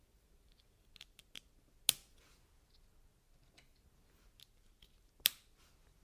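Plastic LEGO bricks clicking as they are handled and pressed together: two sharp clicks about three and a half seconds apart, with lighter ticks between.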